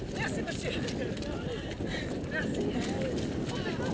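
Runners' footsteps squelching and splashing through a muddy, water-filled ditch, with voices of runners and onlookers around them.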